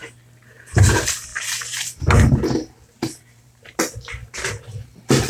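Handling noise close to the phone's microphone: rustling and bumping as things are moved about on the desk, with two louder scuffs about one and two seconds in, then a few lighter clicks and knocks.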